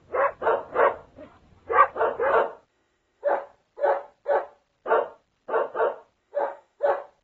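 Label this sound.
dog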